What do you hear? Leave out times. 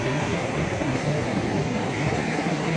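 Indian Ocean surf breaking on a rocky reef and beach, a continuous wash of waves with wind on the microphone.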